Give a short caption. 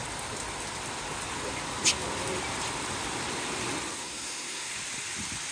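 Heavy rain falling steadily on rooftops and terraces, a constant hiss.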